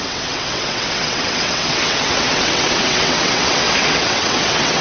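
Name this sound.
running water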